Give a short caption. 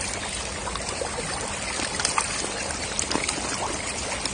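Crowded hybrid magur catfish churning and splashing at a pond's surface: a steady wash of moving water speckled with many small splashes, easing briefly late on.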